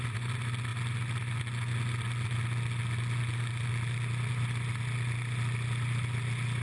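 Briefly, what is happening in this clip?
Norwood LM29 portable band sawmill running at a steady cutting speed, its engine holding an even, unchanging drone while the band blade saws lengthwise through a log.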